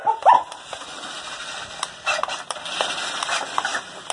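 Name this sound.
dog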